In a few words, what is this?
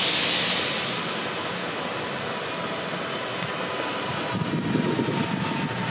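hiss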